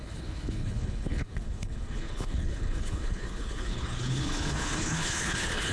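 A pickup truck drives past close by, its engine hum and tyre noise building over the last few seconds as it nears. A few sharp clicks come about one and a half seconds in.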